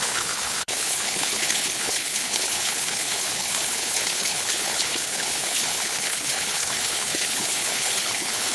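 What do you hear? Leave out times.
Shallow stream rushing over mossy rock, a steady wash of water noise.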